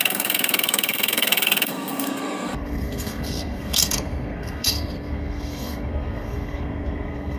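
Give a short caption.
Rapid tapping of a small pointed body hammer, a reground cobbler's hammer, on a stainless steel drip rail molding backed by a bench vise, knocking out small dings.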